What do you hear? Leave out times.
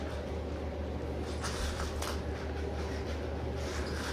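Scratchy rubbing and scraping as a cat plays with a toy, uneven, with a few sharper scrapes.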